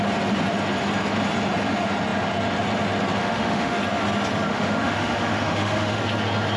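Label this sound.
tractor engine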